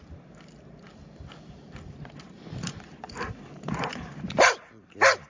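Yellow Labrador retriever barking three times in quick succession near the end, short sharp play barks. Before that there is only softer scuffling.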